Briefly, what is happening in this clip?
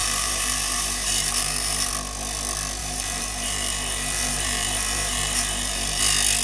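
A power grinder runs steadily while its abrasive wheel grinds a notch into the threads of a wood screw, turning the screw into a thread-cutting tap.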